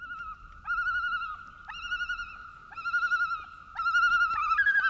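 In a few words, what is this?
loon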